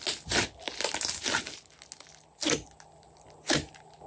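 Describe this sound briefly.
Hands stretching, folding and pressing a large mass of glossy glitter slime: sticky squelches with sharp, irregular pops and clicks as trapped air pockets burst.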